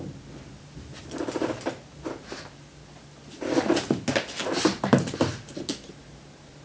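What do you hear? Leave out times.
A Boston Terrier's claws scrabbling and pattering on a hardwood floor as it spins and jumps. The sound comes in three bursts.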